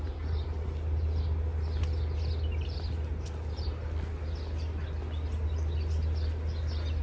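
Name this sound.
birds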